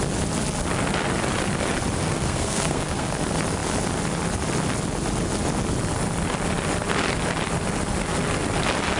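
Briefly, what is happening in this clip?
DJI Phantom 2 quadcopter's four electric motors and propellers whirring steadily, close up from the GoPro slung beneath it, with wind rushing over the microphone. The motor pitch shifts slightly now and then as the drone manoeuvres.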